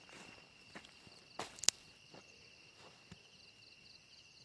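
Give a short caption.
Night insects, cricket-like, trilling steadily in a faint, high, pulsing chorus. A few soft steps and rustles in grass break in.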